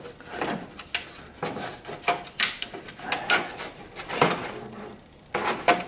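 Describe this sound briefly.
Car front grille vent and its bracket being pushed and worked into place by hand, giving irregular rubbing, scraping and clicking.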